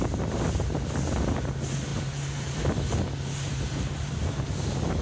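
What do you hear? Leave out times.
Wind buffeting the microphone on a moving cruise boat.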